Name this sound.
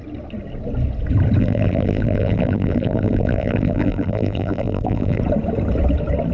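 scuba bubbles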